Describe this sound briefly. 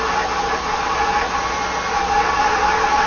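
Roland CAMM-1 GS-24 vinyl cutter cutting a design: a faint, steady whine of several tones from its motors as the blade carriage and the material move back and forth, swelling and fading a little.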